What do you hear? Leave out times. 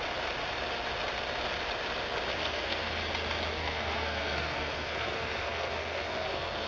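Homemade rotary snowplow on a G-scale garden railway, its 12-volt battery drill running steadily to spin a vacuum-cleaner impeller through the snow: a constant whine over a steady hiss.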